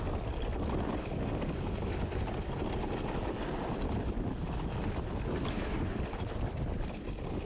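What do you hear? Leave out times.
Wind rushing over the camera microphone during a fast downhill run on a Propain Ekano electric mountain bike, with constant clatter and knocks from the tyres and bike over rough, dry dirt trail.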